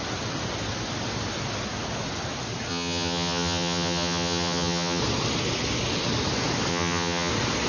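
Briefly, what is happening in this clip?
Man-made waterfall and the stream running below it: a steady rush of falling and flowing water.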